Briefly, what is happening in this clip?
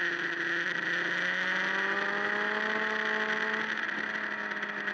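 Motorcycle engine running at road speed, its revs rising and falling several times as the bike rides through bends, under steady wind rush.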